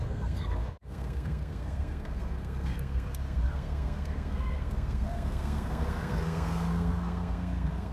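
Low, steady engine and road rumble of a car heard from inside its cabin while it drives slowly in traffic, cutting out for an instant about half a second in. A steady low hum comes in near the end.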